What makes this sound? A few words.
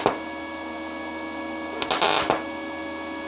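MIG welder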